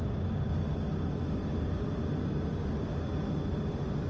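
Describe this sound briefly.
The EA-18G Growler's twin GE F414 turbofan engines running steadily, heard from inside the cockpit: a dense low rumble with a faint, steady high whine over it.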